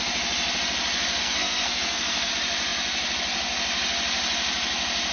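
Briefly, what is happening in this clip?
Large vertical band saw running steadily as a hard wangkal wood beam is fed through it and sawn into planks.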